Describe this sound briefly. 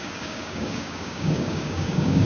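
Steady rain with a long roll of thunder.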